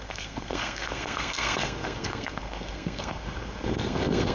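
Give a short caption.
Dog chewing dry carob pods: faint scattered crunches and clicks.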